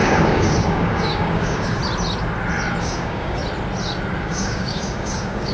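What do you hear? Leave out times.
Airbus A320 jet engines at takeoff climb thrust: a loud rumble with a high whine that slides slowly down in pitch.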